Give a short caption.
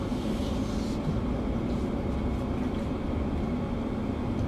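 Truck heard from inside the cab, crawling along a rough sandy dirt track: a steady low engine and road rumble with scattered knocks and rattles as it bumps over the ruts.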